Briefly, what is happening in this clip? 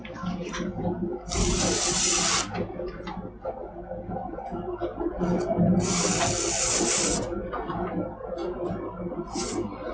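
Kangaroo leather lace strands being pulled and handled around a whip core.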